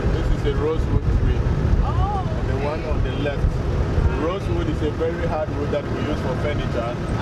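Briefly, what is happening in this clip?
Open-topped safari jeep driving on a dirt track: steady engine hum with rumbling road noise and rattles, and wind buffeting the microphone.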